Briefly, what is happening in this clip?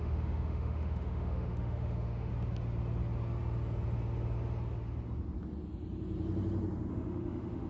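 A vehicle engine idling with a steady low hum.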